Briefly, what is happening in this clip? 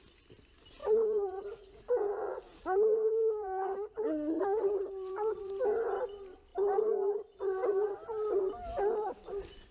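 Pack of Gascon Saintongeois hounds baying, long drawn-out calls one after another with short gaps, as they follow a wild boar's scent trail.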